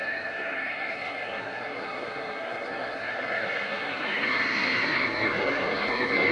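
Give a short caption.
Twin J79 turbojets of a taxiing F-4EJ Kai Phantom II, a steady high engine whine over a rushing roar.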